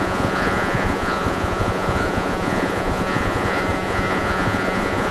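Steady hiss of an old analog videotape soundtrack, with faint thin tones wavering in pitch through it.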